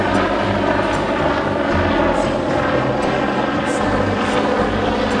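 Small helicopter in flight, its rotor and engine sound holding steady.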